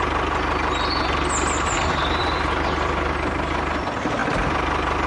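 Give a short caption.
Tractor engine sound running steadily with a faint held tone.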